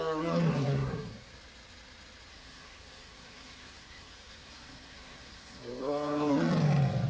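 An Amur tiger roaring twice, about six seconds apart. Each roar lasts under two seconds and rises then falls in pitch, over a steady low rumble.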